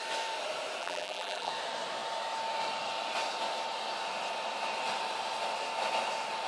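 Hand-held hair dryer running steadily, a rush of blown air with a constant whine from its motor.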